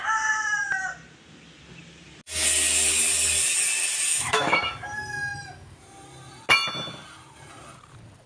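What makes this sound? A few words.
rooster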